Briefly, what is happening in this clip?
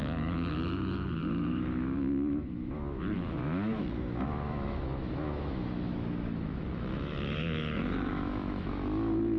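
Motocross bike engine heard from the rider's own machine, revving up and falling away again and again as the throttle is opened and shut through corners and straights.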